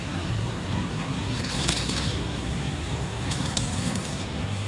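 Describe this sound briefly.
Stick arc welding on a truck's steel rear frame.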